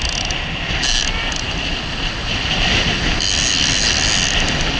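Large conventional shark-fishing reel being cranked under load to bring a hooked shark in through the surf, a steady mechanical whir, with surf wash and wind on the microphone.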